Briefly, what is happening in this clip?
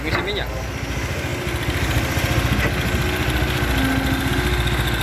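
Hitachi Zaxis hydraulic excavator's diesel engine running steadily under work as the machine digs and swings mud to fill a ditch.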